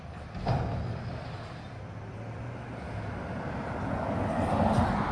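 Autocar ACX front-load garbage truck with a Heil body, its engine running and revving up while the hydraulic arms bring an emptied 8-yard dumpster down from over the cab. A single knock about half a second in, and the engine and hydraulic noise swells to its loudest about four and a half seconds in before easing off.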